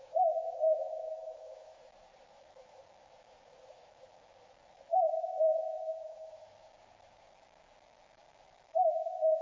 Sound effects > Animals
BIRDOwl Boobook Calls v01
recording of hte boobook owl that frequents our backyard in SA. It has been cleaned and treated.
SouthAustralia, Amb, bird, owl, Australia, bird-call, boobook, nature, Night